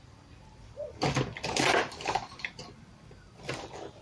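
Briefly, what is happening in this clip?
A few short bursts of scraping and rustling handling noise from hands working at the speaker cabinet.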